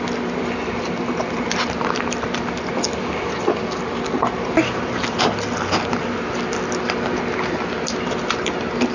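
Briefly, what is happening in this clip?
Close-up eating sounds of leftover pizza being bitten and chewed: scattered small crunches and mouth clicks.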